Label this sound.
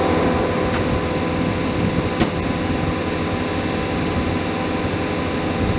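reversing alarm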